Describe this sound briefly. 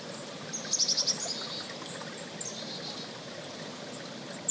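A creek running steadily, with a chickadee calling over it.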